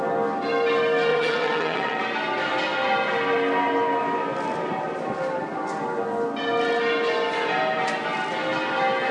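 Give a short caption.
The twelve bells of St Paul's Cathedral, cast by Taylor of Loughborough in 1878 with a tenor of about 62 cwt in B flat, change ringing half-muffled.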